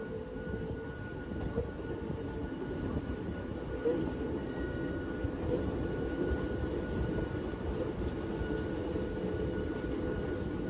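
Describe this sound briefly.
Hakone Tozan Railway's oldest electric railcar running, heard from on board.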